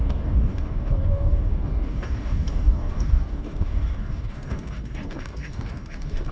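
Wind rumbling on the microphone of a bicycle being ridden along a path, with a couple of faint short bird calls in the first half and light clicking near the end.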